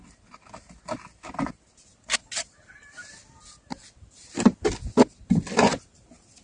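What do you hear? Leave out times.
Small trowel scraping and knocking as wet plaster is spread and smoothed in a van's plastic dashboard cavity: irregular short scrapes and taps.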